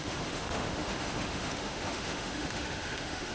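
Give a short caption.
Wind rush and tyre noise of a land-speed car coasting down on a dirt lakebed under its drag parachute, dying away steadily as the car slows.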